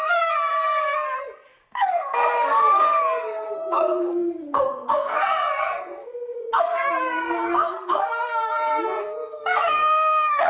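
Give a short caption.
Two dogs howling together in a string of falling howls that often overlap.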